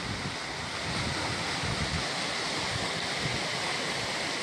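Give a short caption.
Rushing water of a small cascade pouring over rock into a mountain stream, a steady hiss.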